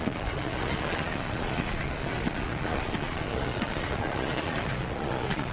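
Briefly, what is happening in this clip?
Freight train cars rolling past, their steel wheels clicking over rail joints amid a steady rumble of wheel and rail noise.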